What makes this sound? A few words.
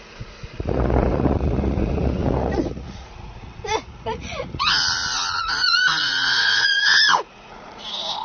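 child's voice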